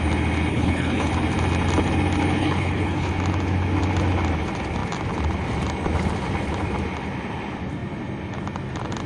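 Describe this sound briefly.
Detroit Diesel Series 60 diesel engine of an MCI D4500 coach, heard from on board while the bus drives.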